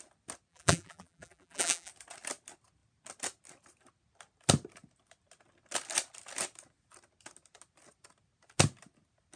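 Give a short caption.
Nerf Recon MKII spring-powered dart blaster being primed and fired over and over: clusters of rattling plastic clicks from the priming slide.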